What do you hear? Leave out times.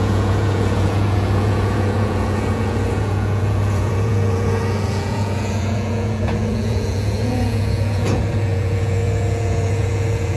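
Hitachi ZX210LC long-reach excavator's diesel engine running steadily under load, with a higher steady tone that comes and goes over the engine note.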